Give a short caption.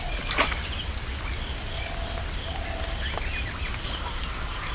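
Outdoor ambience of small birds chirping in short, high, repeated calls over a low steady rumble, with three sharp clicks spread through.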